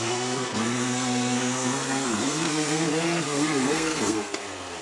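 Two-stroke dirt bike engine revving hard under load on a steep hill climb, its pitch wavering up and down as the rear wheel fights for grip, then dropping away near the end as the bike loses the climb.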